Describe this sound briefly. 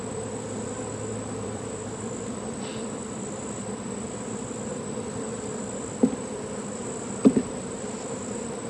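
Honeybee swarm buzzing steadily, the hum of many bees in flight.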